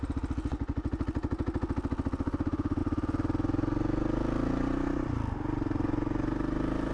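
Kawasaki KLR650's single-cylinder four-stroke engine running under way at low road speed. Its separate firing pulses quicken and run together as it pulls. The engine note dips briefly about five and a half seconds in.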